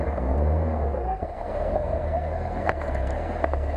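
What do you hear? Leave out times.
Lada Niva engine revving hard in two bursts, its pitch rising and falling as the 4x4 pushes through deep snow, over a steady low rumble.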